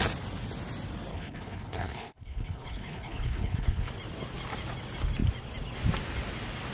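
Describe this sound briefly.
Insects chirping in a steady, high, evenly pulsing trill.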